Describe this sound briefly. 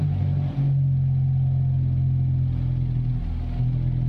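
Freshly restored Austin-Healey four-cylinder engine with twin carburettors running after its first start.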